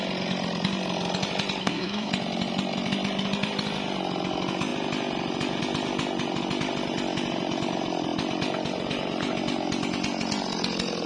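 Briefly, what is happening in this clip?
Two-stroke chainsaw revved up and down repeatedly in quick blips.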